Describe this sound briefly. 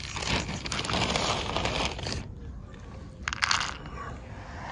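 Dry cat kibble being handled by hand.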